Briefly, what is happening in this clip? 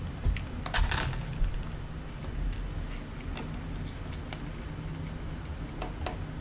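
Scattered small clicks and taps of gloved hands handling a smartphone on a workbench and setting a screwdriver to the screws in its back.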